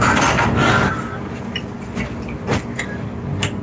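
A few faint, scattered clicks and ticks over quiet room tone.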